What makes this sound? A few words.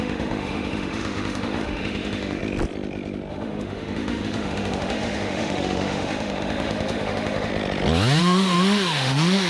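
chainsaw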